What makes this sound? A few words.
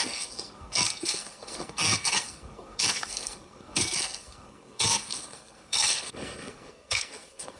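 snow digging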